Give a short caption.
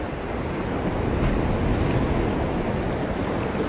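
Sea waves washing on a shore.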